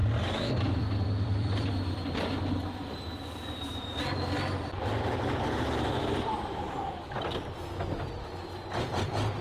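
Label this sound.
truck engine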